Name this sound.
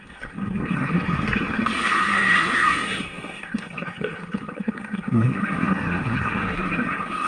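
scuba regulator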